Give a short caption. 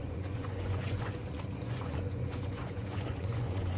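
Hoovermatic twin tub washing machine running a wash: the motor hums steadily while the pulsator churns and sloshes the soapy water and clothes in the tub.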